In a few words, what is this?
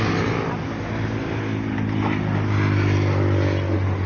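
vehicle engine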